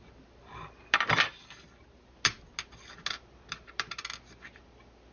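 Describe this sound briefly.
Light metallic clinks and clicks from a wrench and the reverse-threaded handle nut being worked onto a small lever drag fishing reel's handle shaft. They come irregularly.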